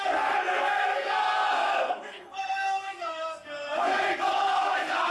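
A group of men chanting a call-and-response club chant: a held line from a few voices, then the whole group shouting back, twice over.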